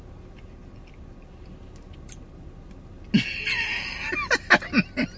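A woman chewing quietly, then, about three seconds in, breaking into loud laughter: a high squeal followed by quick repeated laughs, about four to five a second.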